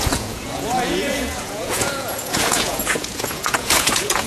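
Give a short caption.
Indistinct talking.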